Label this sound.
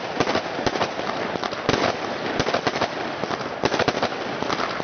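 fireworks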